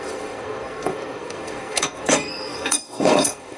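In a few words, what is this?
metal tools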